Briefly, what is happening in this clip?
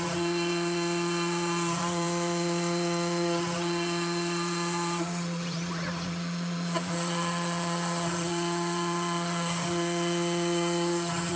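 CNC router spindle running steadily with a small end mill cutting white plastic sheet.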